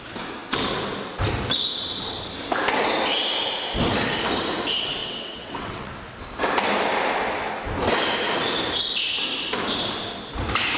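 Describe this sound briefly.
Squash rally.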